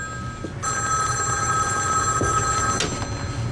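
A telephone ringing: one steady ring lasting about two seconds, starting about half a second in. It cuts off with a click as the receiver is picked up.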